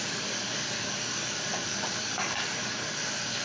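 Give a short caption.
Steady, loud rushing hiss of kitchen machinery or ventilation.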